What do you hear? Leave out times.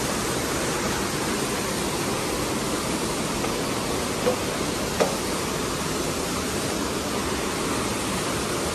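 Steady rushing of a waterfall and its stream.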